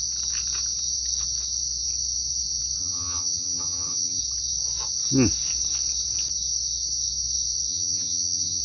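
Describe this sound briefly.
A dense, steady, high-pitched chorus of crickets and other night insects.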